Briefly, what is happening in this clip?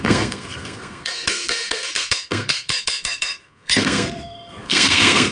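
Clanks, knocks and clinks of metal parts and hand tools handled on a wooden workbench as a rusty car drum-brake and hub assembly is set down and its brake drum taken off.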